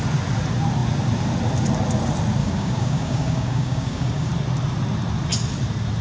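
Steady low outdoor rumble, like distant traffic or wind, with two short, sharp high-pitched sounds near the end.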